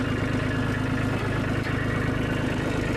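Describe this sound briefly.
Kubota B2230 compact tractor's three-cylinder diesel engine idling steadily.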